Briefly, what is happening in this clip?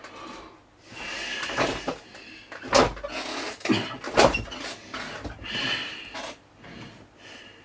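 Small parts of a model locomotive being handled and fitted on a workbench: scattered clicks, knocks and scrapes.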